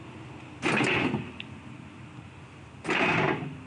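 A jack being let down to lower a BMW E46 coupé onto its freshly fitted coilovers and wheels. It is heard as two short rushes of noise about two seconds apart, each fading within half a second.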